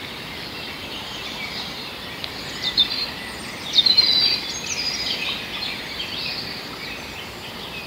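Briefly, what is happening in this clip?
Morning birdsong.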